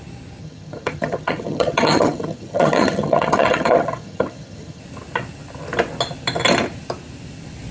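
Kitchenware being handled and moved about: a run of knocks and clinks, loudest and busiest in the middle, thinning out to a few separate clicks near the end.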